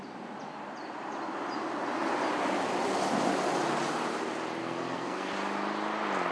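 2021 Porsche Cayenne GTS with its twin-turbo V8 driving past with tyre and engine noise, then accelerating away. The engine note rises steadily, then steps down once near the end at a gear change.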